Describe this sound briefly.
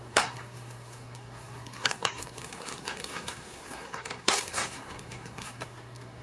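Hands handling trading-card packaging, a cardboard retail blaster box and its wrappers.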